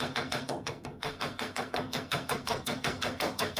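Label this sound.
metal scraping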